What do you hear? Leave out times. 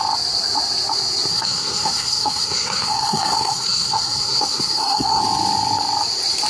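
A steady, high-pitched drone of insects with no break.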